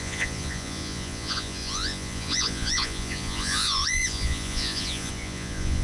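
A songbird singing a short phrase of clear whistled notes that slide up and down, starting about one and a half seconds in and ending about four and a half seconds in, over a low steady outdoor rumble.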